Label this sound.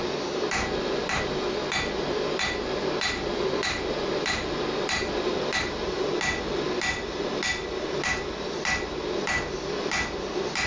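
hammer on anvil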